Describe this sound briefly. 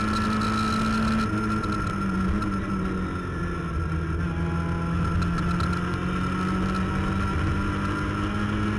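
Rally car engine at high revs, heard from inside the cabin at full rally pace. Its pitch climbs and falls back several times as the driver shifts, lifts and accelerates again.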